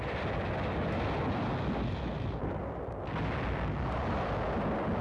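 Battlefield explosions: a long, rumbling blast with a deep low end, easing briefly about three seconds in before another blast follows.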